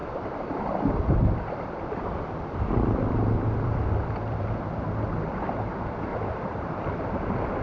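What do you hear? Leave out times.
Rushing river whitewater heard from a kayak, a steady rush of water broken by a few sharp splashes.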